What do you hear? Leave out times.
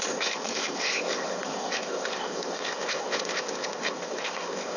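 Small metallic clicks and clinks from handling an electric drill's keyed chuck, its chuck key and a steel twist drill bit while the bit is changed.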